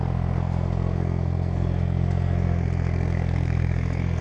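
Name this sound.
tractor engine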